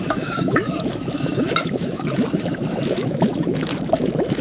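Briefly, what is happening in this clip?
Liquid bubbling steadily, like a boiling cauldron.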